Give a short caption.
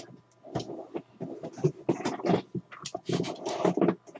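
Packaging rustling and crinkling in irregular bursts as a box of football trading cards is opened and its packs handled.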